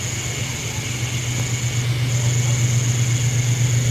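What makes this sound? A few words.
cricket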